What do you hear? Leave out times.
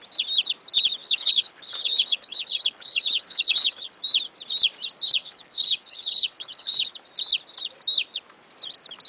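A brood of baby chicks peeping without pause.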